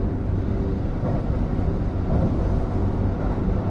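Kintetsu 3200 series electric train running at speed, heard from inside the car: a steady rumble of wheels on rail with a low hum.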